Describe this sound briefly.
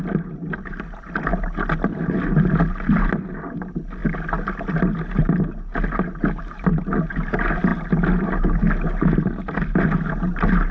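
Water splashing and slapping against a stand-up paddle board close to the microphone: a dense, irregular run of small splashes from the board moving through the water.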